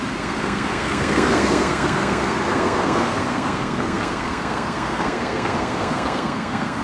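Steady outdoor rushing noise, swelling about a second in and easing back after about three seconds, with no distinct footsteps or other events.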